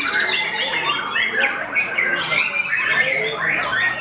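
White-rumped shamas singing: a dense, unbroken run of short overlapping whistled phrases, many notes sliding up or down in pitch.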